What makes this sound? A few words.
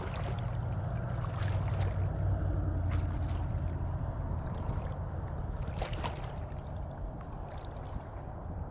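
water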